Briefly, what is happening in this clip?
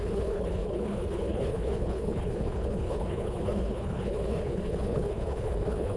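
Mountain bike rolling steadily on spiked tyres: a loud, continuous hum and low rumble, with wind on the microphone.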